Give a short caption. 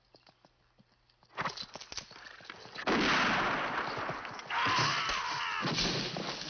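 A group of horses ridden over forest ground.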